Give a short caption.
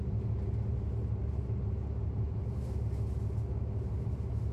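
Interior sound of a NABI 416.15 transit bus with a Caterpillar C13 ACERT diesel and ZF Ecomat six-speed automatic, heard from the rear seats.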